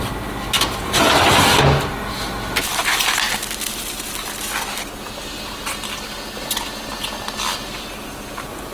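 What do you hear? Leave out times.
Kitchen handling sounds.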